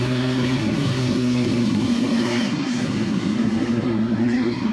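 Two-cylinder Fiat 500 race car engines running hard, revving through a bend and accelerating, their pitch wavering and rising.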